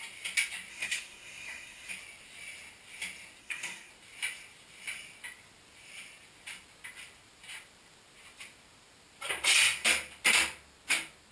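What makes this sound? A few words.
air pump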